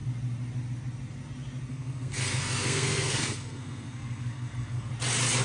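Ford pickup's engine idling with a steady low hum, with two short bursts of hiss, the first about two and a half seconds in and a briefer one near the end.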